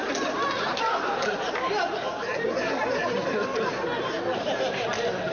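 Chatter of many overlapping voices, with no single clear speaker.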